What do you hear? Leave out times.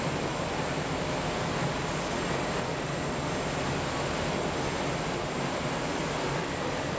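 Steady, even mechanical noise of a running Swiss roll manufacturing line: conveyor belts, motors and blowers working together without a break.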